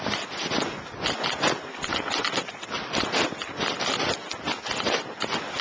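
Footsteps, mixed with irregular crackling and rubbing from a handheld camera being jostled as it is carried.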